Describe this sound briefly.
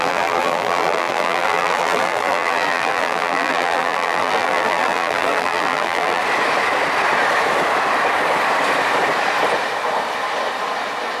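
WAP-4E electric locomotive's horn sounding in two long blasts.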